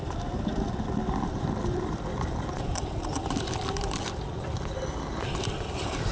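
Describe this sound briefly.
Coloured pencil scratching and tapping on sketchbook paper: irregular short clicks and scrapes over a steady low background noise.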